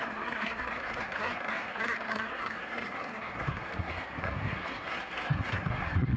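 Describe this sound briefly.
A northern gannet colony calling, many harsh, grating calls overlapping into a constant din.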